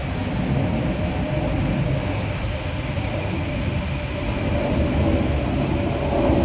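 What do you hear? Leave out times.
Jet engines of twin-engine airliners flying overhead: a steady, loud, deep rumble.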